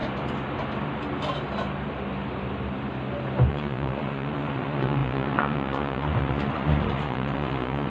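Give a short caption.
Dishes and kitchenware being handled at a sink.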